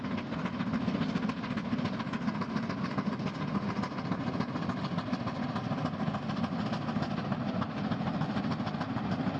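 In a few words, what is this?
steam train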